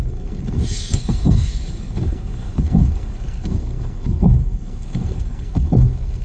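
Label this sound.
windshield wiper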